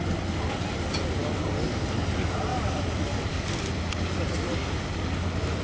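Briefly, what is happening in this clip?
Engine of a grey military patrol boat running steadily at close range, a low hum, with people's voices talking over it.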